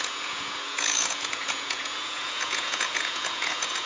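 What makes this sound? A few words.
hand mixer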